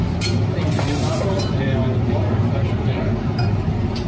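Busy café ambience behind the espresso bar: steady customer chatter over a low machine hum, with clinks of cups and metal milk jugs. A short steam hiss comes about a second in.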